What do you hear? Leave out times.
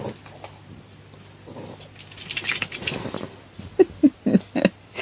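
A chihuahua pawing and rummaging in a fabric cushion, making scratchy rustling.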